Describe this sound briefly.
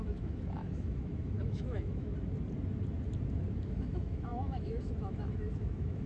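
Steady low rumble of an airliner's engines and cabin noise, heard from inside the cabin.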